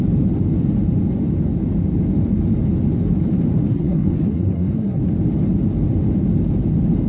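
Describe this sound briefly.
Boeing 737-800's CFM56 jet engines and the rumble of the airframe rolling along the ground, heard inside the passenger cabin, a steady low drone.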